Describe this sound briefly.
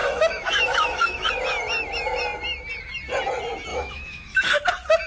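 A person laughing in two bouts of quick, repeated bursts. A thin, wavering high chirping runs underneath throughout.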